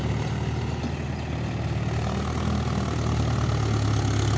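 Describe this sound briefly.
Diesel tractor engine running steadily under load while it drives a rotavator through deep paddy-field mud.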